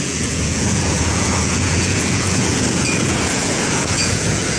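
Road traffic at an intersection: cars driving past with a steady rush of tyre and engine noise, one car passing close by near the end.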